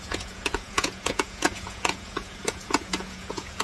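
A spoon scraping and tapping soft-boiled eggs out of a plastic tub into a plastic bowl: irregular light clicks and taps, several a second.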